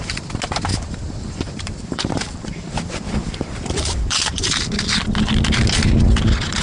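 Desk handling sounds while packing jewellery: a few small clicks and taps, then paper card rustling and light handling of a metal necklace chain, busiest near the end.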